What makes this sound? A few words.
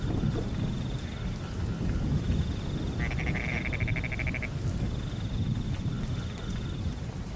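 frog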